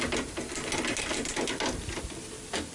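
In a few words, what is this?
screwdriver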